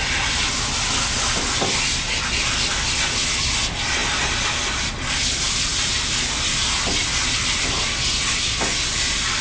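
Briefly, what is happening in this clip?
Hose sprayer spraying water onto a dog's soapy coat to rinse the shampoo out: a steady hiss that dips briefly a few times.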